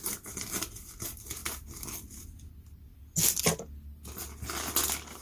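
Clear plastic packaging bag crinkling and tearing as it is handled and pulled open by hand. There is a louder burst of crackle about three seconds in.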